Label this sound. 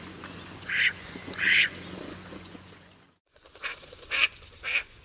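duck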